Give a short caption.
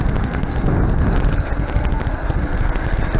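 Wind buffeting the action camera's microphone as a B'twin Rockrider ST100 bicycle rolls over paving tiles, with a rumble and a run of irregular clicks and knocks from the bike rattling over the joints.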